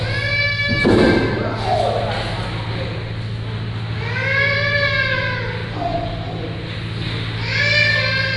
菜園海洋牧場遊客中心, Magong City - In the visitor center
In the visitor center